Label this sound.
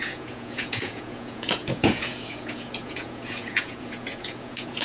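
trading cards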